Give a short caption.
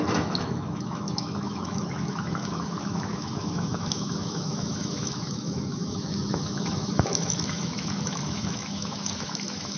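Long dough roll deep-frying in a pan of hot oil.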